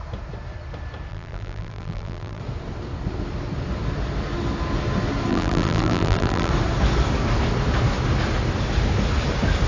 near Allrath, Germany - Close brown coal train
Specially strengthened tracks to take the weight of the brown coal loads run from the mines to the power stations.